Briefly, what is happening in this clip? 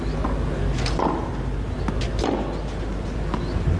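Tennis ball struck back and forth by rackets in a baseline rally.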